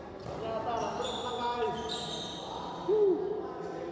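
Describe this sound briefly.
Echoing sound of a badminton hall: people's voices and calls, short high squeaks of shoes on the court floor, and a few sharp knocks.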